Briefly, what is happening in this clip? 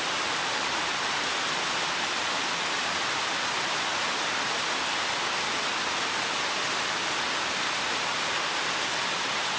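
Steady rain falling, an even hiss.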